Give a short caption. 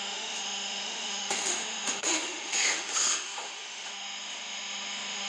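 Sheet-metal shearing machine running with a steady hum, while a steel sheet is slid and positioned on its bed.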